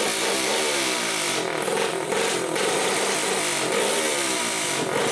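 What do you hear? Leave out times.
Modified four-stroke 120cc underbone motorcycle engines revving hard through racing exhausts.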